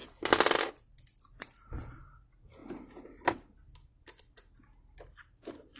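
Bit being swapped on a precision screwdriver: a short rattle about half a second in, then scattered small clicks of metal bits and the driver being handled.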